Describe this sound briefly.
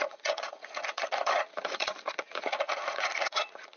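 A hand tool scraping and rubbing on wood in quick, irregular strokes, as wood is shaped by hand with an abrasive tool.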